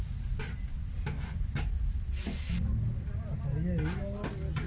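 A metal spatula scraping and clacking on a flat steel taco griddle while chopped adobada pork fries and sizzles on it. A few sharp clacks stand out, the loudest about one and a half seconds in.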